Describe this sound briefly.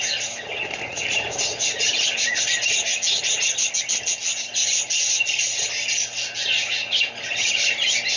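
Budgerigars chattering and warbling without a break: a dense stream of short chirps and squawks, over a faint steady low hum.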